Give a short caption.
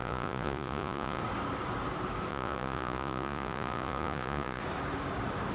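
Comeng B2-class articulated electric tram running on street track, its wheels and motors humming over steady road traffic.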